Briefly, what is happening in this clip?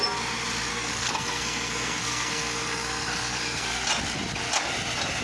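Truck-mounted water-well drilling rig running steadily, its engine and rotary drive holding an even drone.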